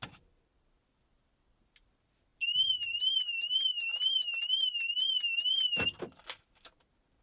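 Mercedes-Benz E-Class W212 anti-theft alarm siren going off: a loud warbling tone rising and falling about three times a second, starting about two and a half seconds in, after a single click. It cuts off with a loud clunk followed by two clicks as the alarm is switched off with the key.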